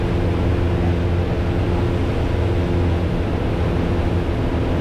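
Piper Comanche's piston engine and propeller droning steadily in cruise at about 2600 RPM, heard inside the cabin, while the fuel mixture is leaned out toward the point where the engine begins to run rough.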